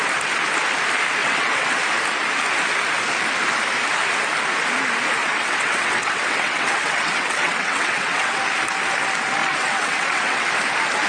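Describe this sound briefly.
Applause from a concert audience, joined by the choir clapping on stage: dense, even clapping that holds at a steady level throughout, with a few faint voices calling out within it.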